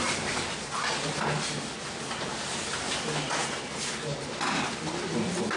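About six irregular thuds and slaps of bodies and feet striking the mats during aikido practice, as partners throw and take falls; the loudest two come near the end, with faint voices in the background.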